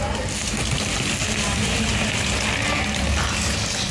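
Steady crackling rustle of a plush toy's fur and artificial turf rubbing as a baby monkey wriggles under the toy, louder from about half a second in.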